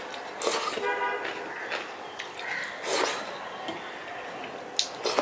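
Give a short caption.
Eating rice and lentil dal by hand from a steel plate: wet squishing of fingers mixing the food, mouth and chewing sounds, and several short sharp clicks.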